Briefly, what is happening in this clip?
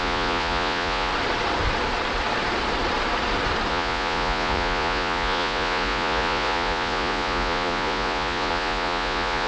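Steady background hiss from an open microphone, with a few faint low thumps.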